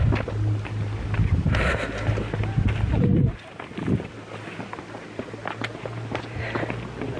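Wind buffeting the microphone, swelling loudest about three seconds in and then dropping away suddenly, over footsteps on rock and faint voices of people nearby.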